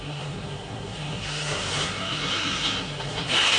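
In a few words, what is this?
sniffing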